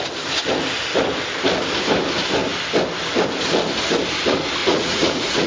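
Steam locomotive chuffing with steam hiss: a steady rhythm of about two to three exhaust beats a second that gradually quickens, fading in at the start.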